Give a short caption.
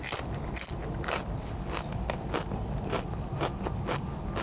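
Close-up eating sounds.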